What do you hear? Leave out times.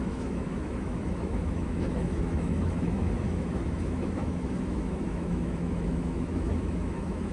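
Hankai Tramway streetcar running along its track, heard from inside the car.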